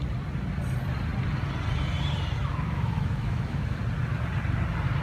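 A steady low rumble with no clear source, with a faint gliding whistle-like sound about two seconds in.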